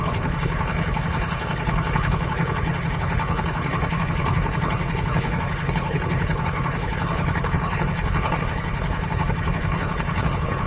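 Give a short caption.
Engine running steadily at a constant speed: a low drone with a steady higher hum over it, unchanging throughout.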